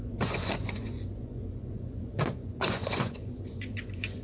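Small plastic puzzle pieces clicking and snapping as they are pressed onto a toy car model, in short clusters of sharp clicks about half a second in and again around two and a half to three seconds in.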